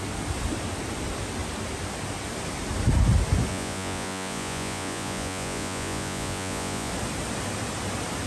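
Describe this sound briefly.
Steady, loud rush of the Cloud Forest's tall indoor waterfall.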